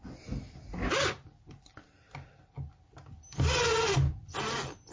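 Cordless drill driving a screw through a switch plate into the wall: a half-second run about three and a half seconds in, its pitch dropping as the screw seats, then a shorter second run. A brief scrape comes about a second in as the wired plate is pushed into the wall box.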